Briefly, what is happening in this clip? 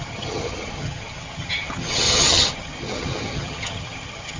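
A person breathing close to the microphone.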